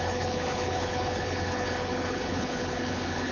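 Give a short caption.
Vertical hydraulic baler's electric motor and hydraulic pump running steadily while the ram presses down into the baling chamber.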